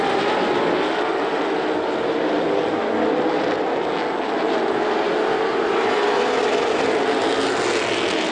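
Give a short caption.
Several late model stock car V8 engines racing around a short oval track, their pitch rising and falling over and over as the cars lift into the turns and accelerate down the straights. The sound stays at a steady loudness throughout.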